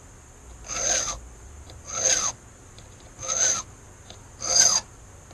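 Hand file rasping across a brass key blank in five slow, even strokes about a second and a quarter apart, each stroke rising and falling in pitch. The file is deepening two cuts of a key being impressioned, taking them down toward the target depth.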